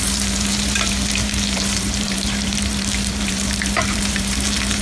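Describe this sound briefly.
Panko-breaded chicken cutlets frying in oil in a ridged grill pan, sizzling and crackling steadily, with a few sharper clicks along the way. A steady low hum runs underneath.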